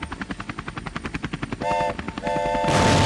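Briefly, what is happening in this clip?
A locomotive air horn sounds a chord.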